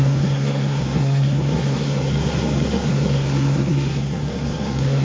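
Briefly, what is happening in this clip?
A boat's motor running at a steady speed while underway, a constant hum with a strong low pitch that holds the same note throughout.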